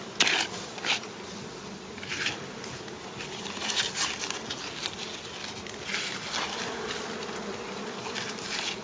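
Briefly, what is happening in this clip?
Honeybees buzzing in a steady, dense hum around their open comb while it is swept with a leafy twig. Short rustles and brushing noises come through the hum.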